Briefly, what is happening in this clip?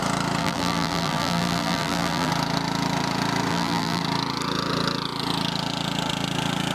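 Riding lawn mower's engine running steadily under load as it drives across soft dirt, its pitch rising and dipping slightly with the throttle.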